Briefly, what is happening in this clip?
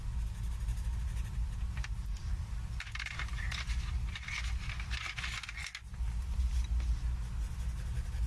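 Prismacolor colored pencil scratching on sketchbook paper in short back-and-forth shading strokes.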